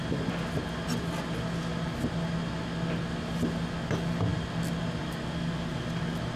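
Steady low hum of kitchen machinery, with scattered light clicks and knocks of kitchen utensils; the sharpest knocks come about three and a half and four seconds in.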